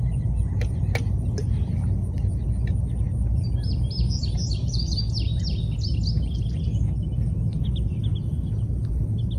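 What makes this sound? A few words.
bird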